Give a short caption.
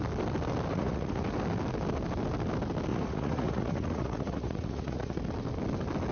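Helicopter in flight: loud, steady engine and rotor noise.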